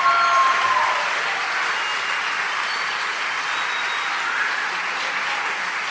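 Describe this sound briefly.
Audience applauding steadily throughout.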